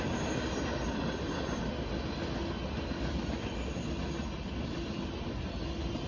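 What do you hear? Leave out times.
Freight cars of a BNSF manifest train rolling past over a grade crossing: a steady, loud rumble and clatter of steel wheels on rail as tank cars and covered hoppers go by.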